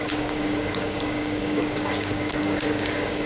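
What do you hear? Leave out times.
Light plastic clicks and taps as the cruise-control switch housing and its buttons are handled and pressed together, about half a dozen sharp clicks spread through, over a steady low hum.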